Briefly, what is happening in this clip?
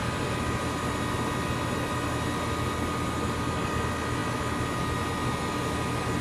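Heat pump outdoor unit running: compressor and condenser fan making a steady hum and rush of air, with a few faint steady tones over it.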